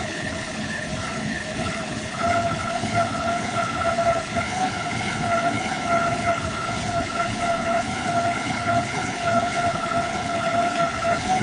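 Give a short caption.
Road bike tyres spinning on cycling rollers: a steady high whine with overtones.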